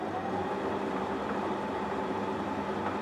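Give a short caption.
Metal lathe switched on.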